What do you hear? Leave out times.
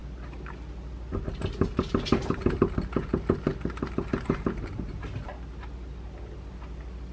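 Kitchen food-prep sounds.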